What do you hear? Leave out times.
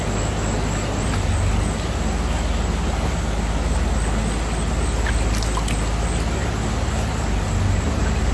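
Shallow stream water trickling steadily over a low rumble.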